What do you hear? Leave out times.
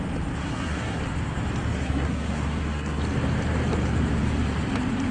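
Outdoor ambience over open water: wind buffeting the microphone and water lapping, with a low steady drone underneath.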